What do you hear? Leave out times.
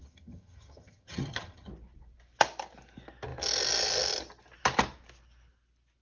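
Paper-crafting supplies handled on a desk: scattered light knocks and a couple of sharp clicks.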